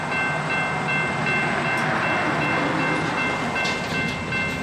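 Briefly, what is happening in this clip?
Bay Colony Railroad diesel locomotive approaching, its rumble swelling after a fade-in.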